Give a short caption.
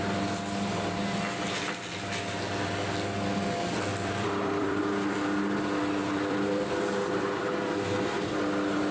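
4-axis Bridgeport CNC milling machine cutting wood with an end mill: a steady hiss of cutting over the hum of the spindle and machine motors.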